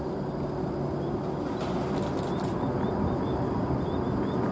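Distant Basler BT-67 turboprop engines (Pratt & Whitney Canada PT6A turboprops) running steadily with the aircraft held on the runway before takeoff, heard as an even rumble. Small birds chirp over it repeatedly from about a second in.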